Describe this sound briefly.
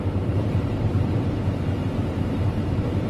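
Steady rushing background noise of a commercial kitchen, with four sharp clinks of pots and dishes.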